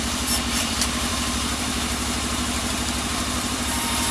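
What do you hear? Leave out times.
Sawmill band saw running steadily with its drive engine, pulsing low and even, as a plank of albasia (sengon) wood is fed through the blade.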